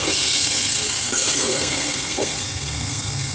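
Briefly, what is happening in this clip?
Chilli chicken gravy sizzling in a metal pan while a slotted steel spatula stirs it, scraping and clicking against the pan.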